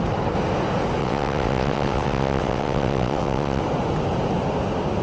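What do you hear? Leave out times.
Ocean surf breaking on the shore: a steady, low roar with no separate wave crashes standing out.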